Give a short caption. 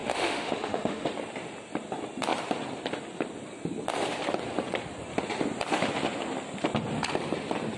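Fireworks and firecrackers going off in large numbers, a dense, unbroken crackle of many pops and bangs.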